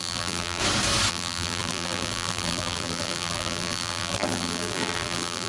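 Stick (shielded metal arc) welding: the electrode's arc hissing and crackling steadily. A sharp metallic clank comes about four and a half seconds in, with a lighter knock about half a second later.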